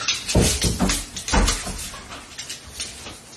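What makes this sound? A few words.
thumps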